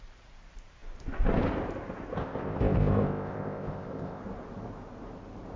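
A thunderclap breaks about a second in and swells to a second peak a moment later, then rolls off into a long fading rumble, with rain falling underneath.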